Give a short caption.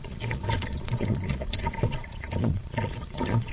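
Kayak being paddled through choppy water.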